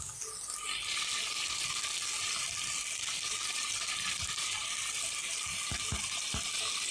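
Soaked chana dal sizzling as it fries in oil and masala in a clay handi, a steady hiss that starts about half a second in and stops near the end, with a few soft knocks.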